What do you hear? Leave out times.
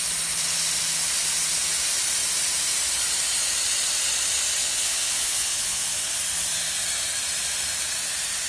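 A steady, high hiss with no words, its source not shown.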